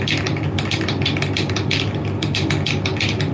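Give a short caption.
A Dupli-Color engine enamel aerosol can being shaken, its mixing ball rattling in fast, sharp clicks.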